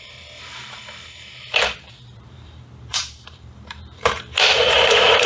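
Controls of an AIWA TP-31 portable reel-to-reel tape recorder clicking several times as they are worked. About four and a half seconds in, a louder clunk sets the tape transport running fast: a steady whir with regular ticking as the reels spin, winding the tape back.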